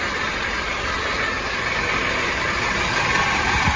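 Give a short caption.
Steady mechanical hiss and hum of car wash equipment running, with a few soft knocks.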